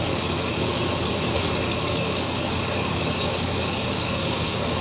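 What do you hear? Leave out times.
Bathroom sink tap running steadily, water splashing into the basin.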